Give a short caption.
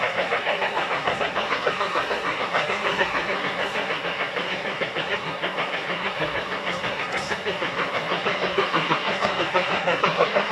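Level crossing bell ringing rapidly and steadily, growing louder as steam locomotive 12A approaches.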